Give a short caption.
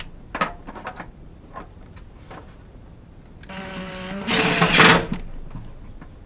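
Power drill making a pilot hole for a self-tapping screw.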